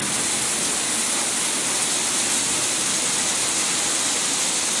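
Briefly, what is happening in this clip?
Heavy tropical rain pouring down steadily.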